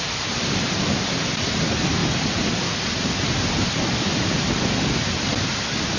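Wind buffeting an exposed nest-camera microphone high in a tree: a steady low, gusty rumble with a fainter hiss above it.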